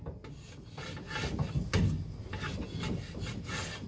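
Brake drum on a jacked-up ZAZ Zaporozhets turned by hand, scraping continuously as it rubs slightly against something inside, a sign of the drum dragging. A sharp knock comes at the start and a louder one about two seconds in.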